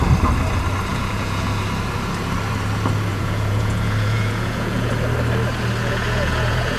Oileán Chléire, North Harbour - North Harbour, Cape Clear Island
Sunset on a beautiful day on Cape Clear after the last boat has left for the evening.
Mothers shouting at their kids in Irish, seagulls and someone accidentally smashing a wine glass. A nice little snippet of life on Oileán Chléire.
Recorded with an Audio Technica AT2022 onto a Zoom H5.
County Cork, Munster, Ireland